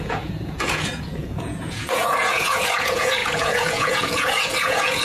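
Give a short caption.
Metal spoon stirring coconut cream in a pot, the liquid swishing and the spoon scraping the pot.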